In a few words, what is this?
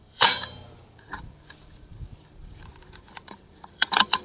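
gunshot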